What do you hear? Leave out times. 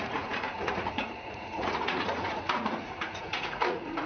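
Cab sounds of the Chiemsee-Bahn steam tram locomotive: scattered knocks and clanks of the firing and controls over a steady background hiss.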